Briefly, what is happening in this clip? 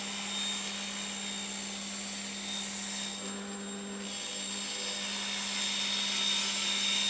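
Table saw running steadily with an industrial fine-finish blade ripping through a pine door frame, the dust extractor drawing through the overhead guard.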